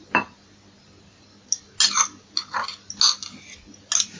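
Metal kitchen tongs clicking and scraping against a bowl while shredded carrot is lifted out onto a plate: a scattering of short, sharp clicks.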